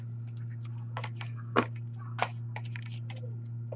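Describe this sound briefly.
Hockey trading cards and their pack wrappers being handled.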